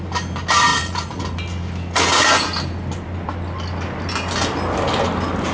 多良村, Taimali Township - Road Construction
Road Construction, traffic sound, The weather is very hot
Zoom H2n MS +XY